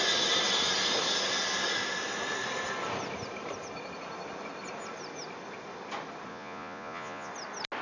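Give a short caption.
LMS Stanier 8F 2-8-0 steam locomotive running light engine and passing close beneath.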